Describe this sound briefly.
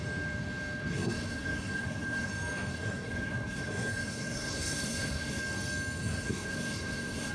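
Freight train cars rolling past, their wheels rumbling and clattering on the rails, with a steady high-pitched squeal running throughout.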